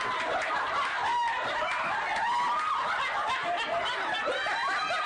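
Several people laughing and shrieking at once, their voices overlapping throughout.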